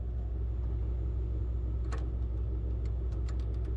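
A vehicle engine idling with a steady low rumble. Steel chain links clink once about two seconds in, then several times near the end, as the chain and grab hook are handled.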